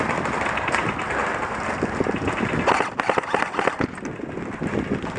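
Airsoft rifle firing a quick run of about seven sharp shots within a second, a little past the middle, over a steady rustle of movement outdoors.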